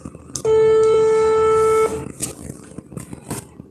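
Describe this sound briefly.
Telephone ringback tone of an outgoing call ringing unanswered.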